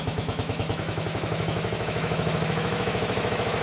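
1969 Sears Suburban garden tractor's small engine running on its first cold start of the season. It fires in slightly uneven pulses, then settles into a faster, steadier run about two seconds in.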